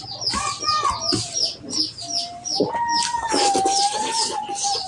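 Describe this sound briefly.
Birds chirping quickly and continuously.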